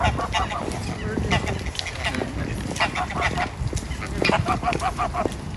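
Greylag geese honking in four quick runs of short, repeated calls, over a steady low rumble.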